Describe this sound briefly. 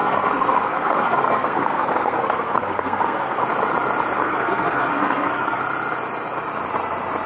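Honda NT700V motorcycle riding at road speed: steady wind noise over the mic with the V-twin engine running underneath.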